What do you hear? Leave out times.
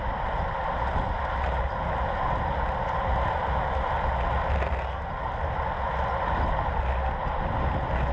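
Steady rush of wind on the microphone of a camera riding along on a road bike, with tyre and road noise underneath.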